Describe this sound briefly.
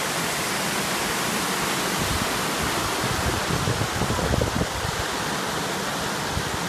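Steady rushing of a waterfall and the rocky mountain stream below it: a dense, even hiss of falling and tumbling water.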